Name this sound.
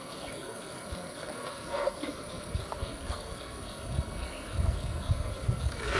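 elephant eating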